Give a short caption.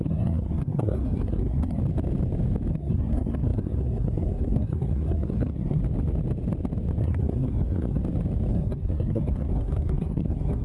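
Cruiser motorcycle running at road speed, with steady wind buffeting on the microphone over the engine.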